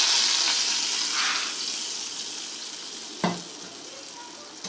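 Hot ghee with cumin seeds poured onto yogurt raita as a tadka, sizzling loudly at first and dying away over a few seconds. A single knock about three and a half seconds in.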